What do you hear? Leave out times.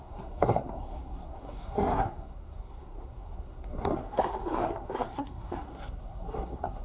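Plastic A/C evaporator housing from a Lexus GS300 being handled and pulled apart.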